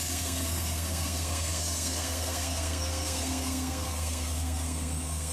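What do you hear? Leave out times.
Loaded covered hopper cars of a freight train rolling past, with wheel squeal and clickety-clack over the rail joints.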